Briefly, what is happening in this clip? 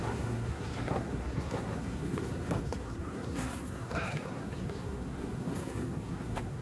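Eurasian coots, adults and chicks, giving short calls now and then over a steady low rumble, with a few sharp clicks.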